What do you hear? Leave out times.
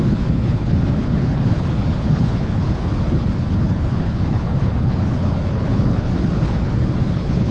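Car driving at road speed: a steady low rumble of tyre and wind noise, with wind buffeting the microphone.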